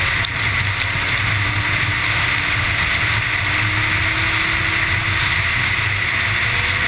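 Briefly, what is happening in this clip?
Snowmobile running at high speed: a steady drone from its engine under loud wind rush on a helmet-mounted camera, the engine pitch drifting slightly up and down. The level dips sharply for a moment several times.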